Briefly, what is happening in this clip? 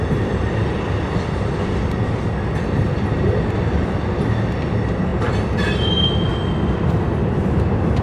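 Freight trains passing: a steady rumble of diesel locomotives and rolling cars.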